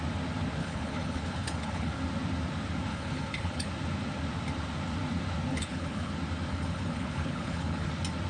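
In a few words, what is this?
cutlery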